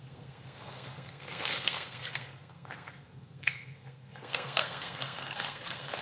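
Paper fast-food wrapper and fries bag crinkling in several bursts as a hand digs in and pulls out fries, over a steady low hum.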